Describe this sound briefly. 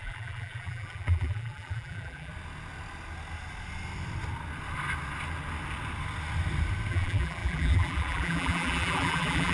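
Motorcycle engine running at low speed, with wind rushing over the camera.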